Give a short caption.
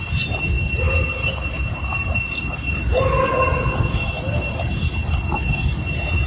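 A steady high insect trill, typical of crickets at night, over a low rumble of handling noise.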